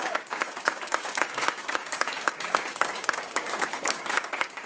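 Audience applauding, a dense run of hand claps that thins out a little toward the end.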